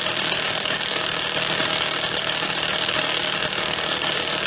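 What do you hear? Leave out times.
Mamod MM2 toy steam engine's single cylinder running flat out with no speed control: a rapid, steady chuffing clatter over a steady hiss of exhaust steam.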